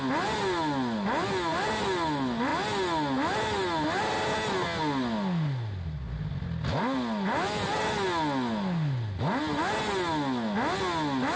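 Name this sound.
motorcycle engine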